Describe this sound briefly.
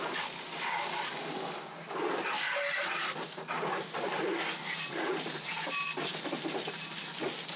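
Garden hose spray nozzle jetting water onto a muddy ATV: a steady hiss of spray splattering on the body, frame and wheels, rising and falling as the stream is moved around.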